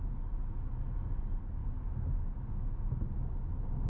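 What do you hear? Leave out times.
Steady low rumble of road and tyre noise from a Tesla Model S Plaid driving along, with no engine sound, only a faint steady tone above the rumble.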